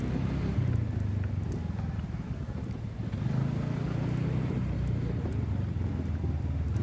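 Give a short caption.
Motorcycle engine running at low, steady revs while riding, with some wind on the microphone.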